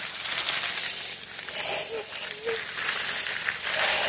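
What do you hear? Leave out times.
Crinkling plastic and rustling evergreen boughs as a fresh Christmas wreath is handled and set down, in irregular bursts.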